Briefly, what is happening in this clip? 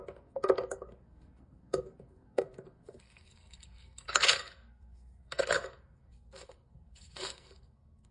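Close-up kitchen prep sounds: separate sharp knocks and clicks of vegetables and utensils on a wooden board and against a blender jug.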